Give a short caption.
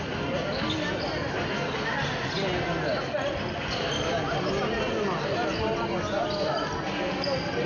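Chatter of many voices, with scattered thuds of a ball being bounced.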